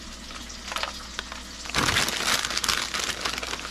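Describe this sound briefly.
Grated tasty cheese being sprinkled and spread by hand over a schnitzel.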